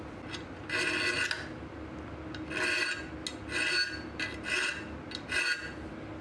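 Hand file rasping across the steel pivot end of a folding-knife blade clamped in a bench vise: about five short push strokes in the first six seconds, then it stops.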